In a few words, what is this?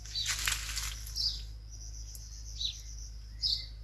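bird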